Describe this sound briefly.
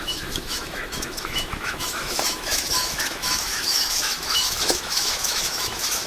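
A team of harnessed sled dogs running on a leaf-covered trail while pulling a wheeled cart: a steady patter of paws and rustle of leaves and wheels.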